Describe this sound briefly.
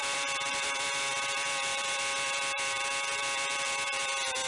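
Motorcycle engine running at steady high revs over rushing wind, its pitch stepping abruptly a few times with throttle or gear changes.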